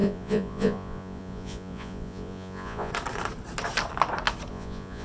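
A woman's voice repeating the French letter sound "d" as short, even syllables, about three a second, stopping after about a second and a half. Later comes faint rustling of a large picture book's page being turned.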